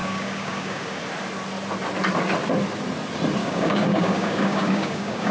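Excavator's diesel engine running with a steady drone, and irregular clanks and clattering of rock from about two seconds in, loudest just past the middle and again near the end.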